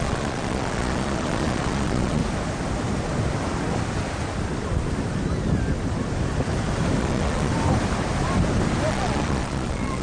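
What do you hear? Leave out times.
Sea waves washing onto the shore under strong wind, with wind buffeting the microphone throughout.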